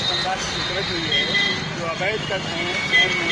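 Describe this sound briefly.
Men's voices on a busy street over traffic noise, with vehicle horns sounding.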